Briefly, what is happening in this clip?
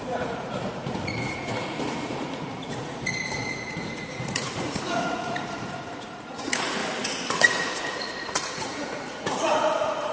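Badminton rackets striking a shuttlecock in a doubles rally.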